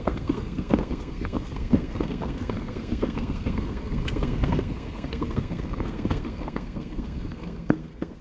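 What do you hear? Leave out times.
Mountain bike riding down a dirt trail.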